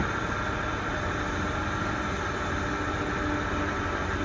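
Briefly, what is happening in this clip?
Engines of a BEML BE1000 mining excavator and BEML BH60M dump trucks running steadily: a constant low rumble with a steady whine over it.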